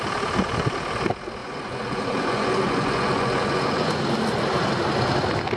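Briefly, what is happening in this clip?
Wind and road noise rushing past an open window of a moving vehicle, with its engine running underneath.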